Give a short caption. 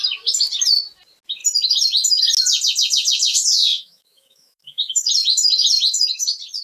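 Small birds chirping in fast, high trilling phrases broken by short silent gaps.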